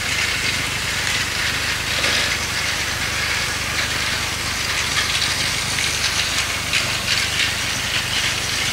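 Plarail toy train, a Thomas the Tank Engine locomotive, running on plastic track: its small battery motor whirring steadily, with light clicks from the wheels and coaches over the track joints.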